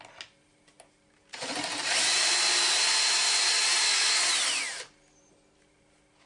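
Cordless drill boring with a piloted cutter through a wooden door's lever spindle hole, truing the hole against the lock follower. It starts about one and a half seconds in, runs at full speed with a steady high whine for about three seconds, then the whine drops in pitch as the drill stops.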